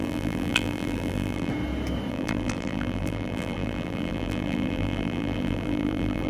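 PVC sheet extrusion line running: a steady machine hum with a constant low tone and a faint high whine. A few light clicks are scattered through it, with one sharp click about half a second in.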